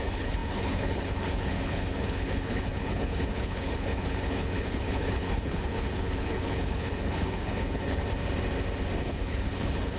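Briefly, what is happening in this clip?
A truck's engine and road noise at steady highway cruising speed: an even, low drone with a constant hum above it, no changes in speed or gear.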